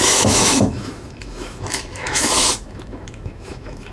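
Instant ramen noodles slurped loudly off chopsticks, with two wet pops near the end of the first slurp. A second, shorter and softer slurp comes about two seconds in, followed by small wet mouth clicks of chewing.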